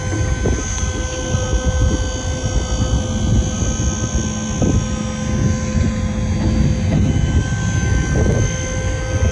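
Dump trailer's hydraulic pump running steadily as the raised bed is powered back down: a constant whine of several pitches over a low rumble.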